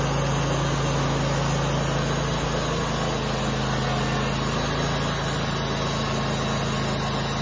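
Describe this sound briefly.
Portable band sawmill running as its blade cuts through a walnut log.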